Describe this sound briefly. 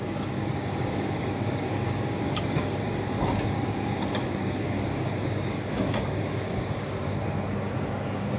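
Cat D6N LGP crawler dozer's diesel engine idling steadily.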